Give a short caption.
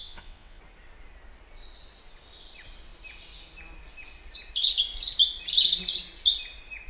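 European robin singing.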